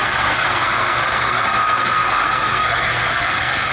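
Handheld hair dryer running steadily, an even rush of blowing air with a faint whine from its fan motor.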